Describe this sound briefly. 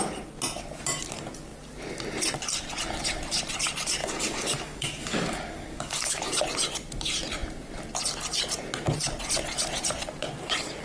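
Stirring a wet egg, cream and cheese mixture in a glass bowl: a utensil scraping and clinking against the glass in quick, irregular taps.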